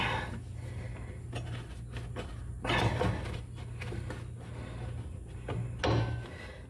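Scattered clunks and knocks of hands working the traction drive belt onto the pulleys under a John Deere Z920M zero-turn mower. The loudest is a sharp knock about six seconds in, over a steady low hum.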